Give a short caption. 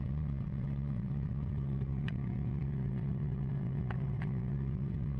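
Demolition derby car's engine running at a steady, unchanging speed, heard from inside the car.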